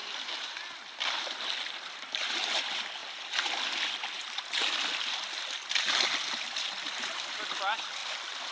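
Fast, shallow river current rushing, with irregular splashes and surges of water noise every second or so.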